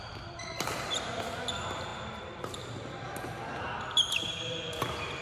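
Badminton shoes squeaking on a wooden gym court, several short high squeaks, with a few sharp cracks of rackets striking the shuttlecock during a doubles rally.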